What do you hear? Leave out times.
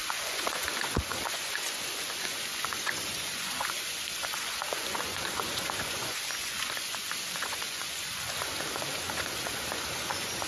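Hands picking termite mushrooms from dry leaf litter.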